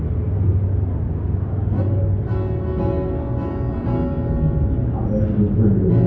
neoscenes: in front of the Drunken Lass
Prescott, AZ, USA, 1 July 2011